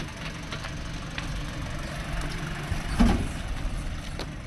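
A vehicle engine idling steadily, with scattered knocks and clunks and one louder thump about three seconds in.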